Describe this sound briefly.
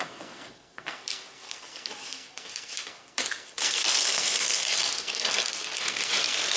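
Newspaper wrapping being pulled off a chrome grille and crumpled.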